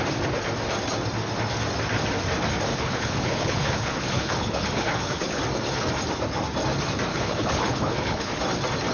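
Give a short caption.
15-inch-gauge miniature passenger train heard from aboard a rear car while running: a steady rolling noise of the wheels and cars on the track.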